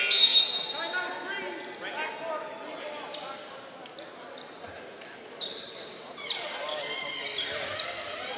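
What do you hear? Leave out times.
Basketball game in an echoing gym: a ball bouncing on the hardwood court among scattered voices.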